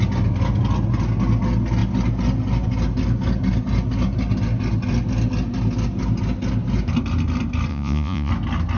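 Pontiac G8 engine idling steadily with a choppy idle, its low note shifting slightly about six and a half seconds in.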